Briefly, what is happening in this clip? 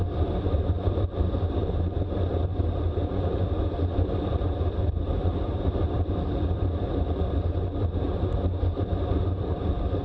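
Steady wind rush buffeting the microphone of a camera on a road bike ridden at racing speed, a low, unbroken rumble.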